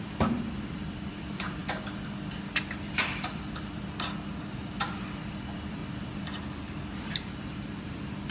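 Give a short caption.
Small irregular metallic clicks and taps as the two fixing screws of the quartz bar holder on an ACF/COF bonding machine are tightened.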